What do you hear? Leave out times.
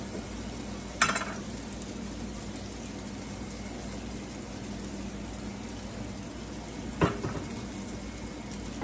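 Ripe plantain slices sizzling steadily in hot oil in a frying pan, with three sharp knocks of a utensil against the pans as they are turned.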